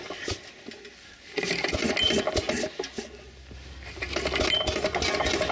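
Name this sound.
mower engine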